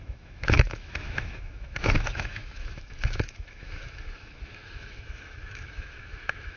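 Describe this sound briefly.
Downhill mountain bike ridden fast over rough dirt, heard from a camera on the bike or rider.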